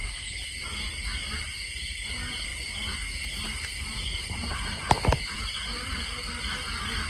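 Night insects, crickets among them, chirping in a steady pulsing chorus, with two sharp clicks a fraction of a second apart about four and a half seconds in.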